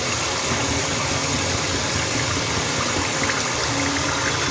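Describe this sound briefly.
Samosas deep-frying in hot oil in a kadhai: a steady sizzling and bubbling of the oil.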